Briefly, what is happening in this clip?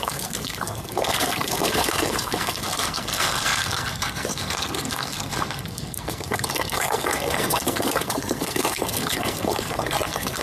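A crowd of koi thrashing and gulping at the pond surface, a dense wet splashing and trickling.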